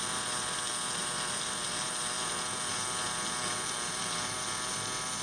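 Pulsed MIG/MAG welding arc from a Parkside PMPS 200 A1 inverter welder: a steady, even buzz with a thin high whine over it.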